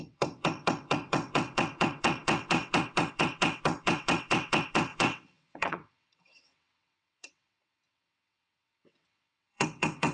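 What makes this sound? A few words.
hammer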